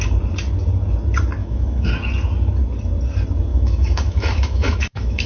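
A person chewing ramen and kimchi with irregular wet mouth clicks and smacks. These are the 쩝쩝 lip-smacking sounds he says he is trying to cut down but finds hard to stop. A steady low hum runs underneath.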